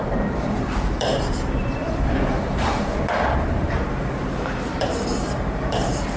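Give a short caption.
Scattered light knocks and handling sounds.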